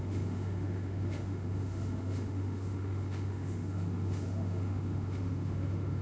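Steady low hum with a few faint, light ticks scattered through it.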